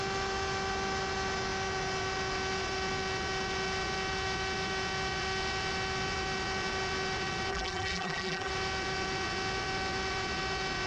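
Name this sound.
RC plane motor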